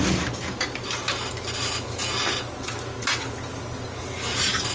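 Handling noises at a repair bench as a metal CD player chassis and small parts are moved: a soft bump near the start, then scattered light clicks and taps, one sharper click about three seconds in, over a low steady hum.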